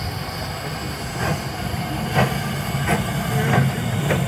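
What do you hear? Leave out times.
15-inch-gauge steam locomotive Hurricane hissing steam while it stands on a turning turntable. Under the hiss runs a low rumble.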